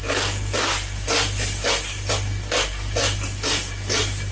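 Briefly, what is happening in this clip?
A slice of raw red bell pepper bitten and chewed.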